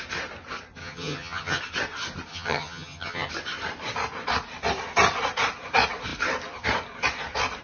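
Husky panting, with quick rhythmic breaths in and out through an open mouth.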